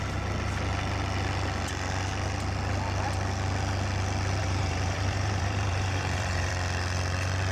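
Snowcat engine idling steadily, a low, even drone.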